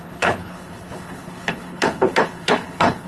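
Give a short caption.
Milwaukee FUEL brushless cordless impact wrench driving strut-tower nuts on a Honda CRX in runs of short, sharp rattling blows.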